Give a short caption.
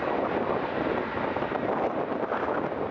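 Boeing 767-300 freighter's twin General Electric CF6-80C2 turbofan engines running at high power on the takeoff roll.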